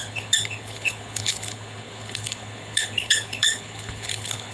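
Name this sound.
squeak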